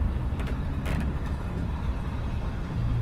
Jetzt Kunst No3, Männerbad
Jetzt Kunst No.3, Kunsttriennale für Kunstprojekte. Nachsaison im berühmten Marzilibad. Projekt maboart; abtröchne oder hier trocken, Wort- und Klangcollage
Bern, Schweiz